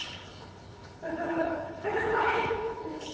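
A person's voice, drawn out, about a second in and lasting nearly two seconds, with the soft footfalls of a walking horse on arena footing beneath it.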